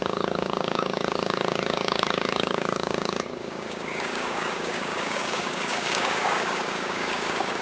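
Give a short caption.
A small motorboat's engine running at a steady pitch as it passes.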